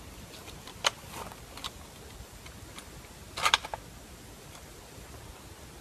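A few short sharp clicks from a hunting rifle being handled: a single click about a second in, lighter ones soon after, and the loudest quick cluster of clacks a little past the middle.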